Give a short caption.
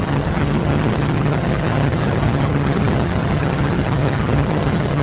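Steady engine drone and wind rush on the microphone of a vehicle cruising at motorway speed among a convoy of motorcycles. The sound holds level, with no revving or sudden events.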